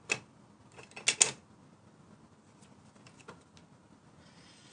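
A few light clicks and taps of painting tools being picked up and handled at the palette: one just after the start, a quick cluster of two or three about one and a half seconds in, and a faint tick or two in the middle.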